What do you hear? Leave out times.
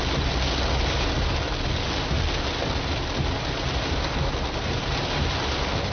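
Steady rain drumming on a car's roof and windshield, heard from inside the cabin, over a low steady rumble.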